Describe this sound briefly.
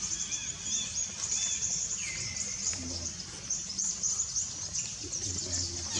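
Birds calling outdoors.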